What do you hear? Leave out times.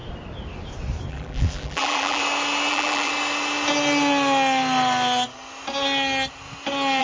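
Electric die grinder with a carbide rasp bit carving into wood.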